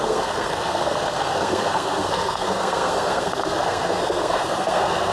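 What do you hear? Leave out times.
Water splashing and sloshing as a dog and a boy swim and scramble out of a lake onto rocks: a steady, even rush of water noise.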